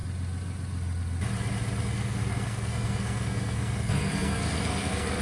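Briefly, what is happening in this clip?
Jeep Comanche's 4.0-litre Renix-injected straight-six running and being blipped at the throttle several times, its pitch rising and falling with each rev. It is being tested after a throttle body cleaning and throttle position sensor adjustment meant to cure a misfire and rough, surging idle.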